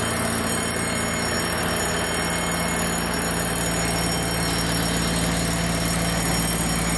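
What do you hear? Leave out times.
Miniature park train running, heard from aboard: a steady engine hum under the noise of the wheels rolling on the narrow-gauge track.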